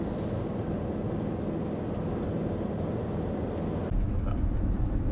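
Motorhome driving noise heard inside the cab: a steady low engine and road rumble. About three and a half seconds in it changes abruptly to a louder, deeper rumble.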